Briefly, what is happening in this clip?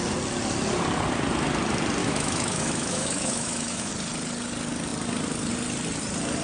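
Street traffic: motor scooters and cars running and passing, a steady mix of small engines and road noise.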